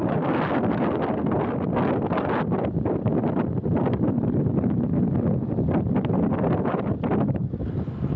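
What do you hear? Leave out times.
Heavy wind buffeting the microphone of a phone carried on a moving motorcycle, a steady loud rush mixed with the bike's running.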